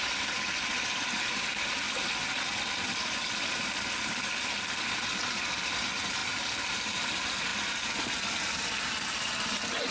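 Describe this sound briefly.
Chicken curry sizzling and bubbling in a large iron kadai.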